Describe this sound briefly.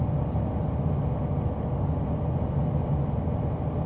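Cabin sound of a 2004 Neoplan AN459 articulated bus with its Caterpillar C9 ACERT diesel running steadily.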